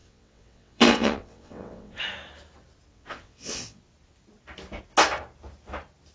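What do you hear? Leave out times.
Scattered clicks and knocks.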